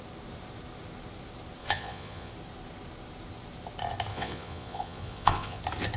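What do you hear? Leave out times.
Scattered sharp metallic clicks, clinks and knocks as a Ruko 500 lock cylinder is unscrewed from a lockpicking vise and handled.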